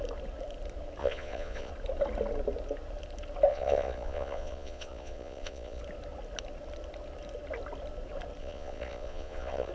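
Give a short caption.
Muffled underwater sound picked up by a submerged camera: a steady water rumble and hum with scattered sharp clicks and a few swells of gurgling.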